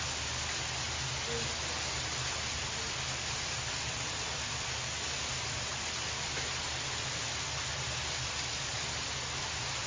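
Hot spring water pouring over a stone ledge in a small cascade: a steady, loud rushing splash.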